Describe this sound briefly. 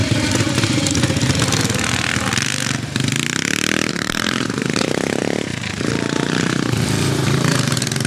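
Vintage CCM scrambles motorcycle being ridden round the course, its engine note rising and falling with the throttle.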